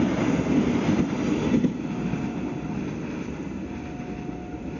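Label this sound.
train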